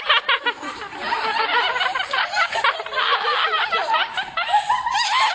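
A group of teenagers laughing together, many high-pitched voices overlapping in a way that sounds possessed.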